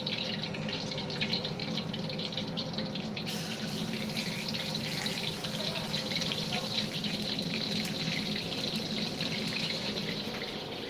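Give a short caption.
Chicken burger patties frying in hot oil in a wok, a steady sizzle with dense fine crackling, over a steady low hum.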